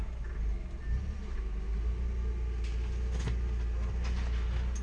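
Steady low engine rumble as a forklift brings a boxed load up to the open back of a cargo van, with a couple of light knocks about three seconds in. The rumble cuts off suddenly at the end.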